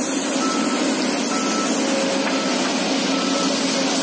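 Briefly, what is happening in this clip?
Excavator engine running steadily, with its warning alarm beeping in an even series of short tones.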